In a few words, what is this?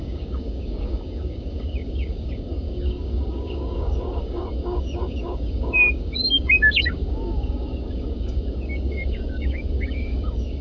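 birds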